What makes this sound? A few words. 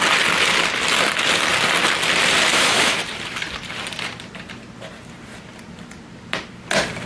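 packaging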